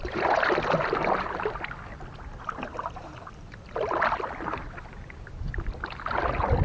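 Kayak paddle strokes in the water: three strokes a couple of seconds apart, each a short rush of splashing water.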